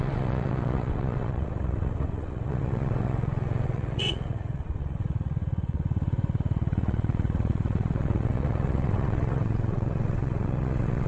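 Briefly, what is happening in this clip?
Honda H'ness CB350's air-cooled single-cylinder engine running under way, with a steady exhaust note that dips briefly a couple of times as the throttle eases. Three short high-pitched beeps cut through it.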